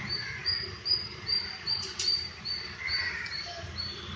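A bird calling a short, high chirp over and over, about two and a half a second, starting just under half a second in; faint, with a single click about halfway through.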